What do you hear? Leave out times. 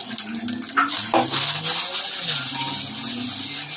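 Wet squishing and rubbing of hair dye being worked into the hair by hand, with a few sharp clicks.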